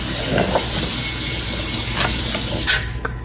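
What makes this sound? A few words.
kitchen utensils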